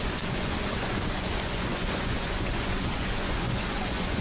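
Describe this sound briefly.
Steady rain sound with scattered raindrop ticks, unchanging throughout.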